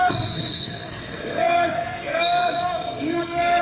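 Coaches and teammates shouting short, repeated calls during a high school wrestling bout, with a thud on the mat about a third of a second in and two brief high squeaks.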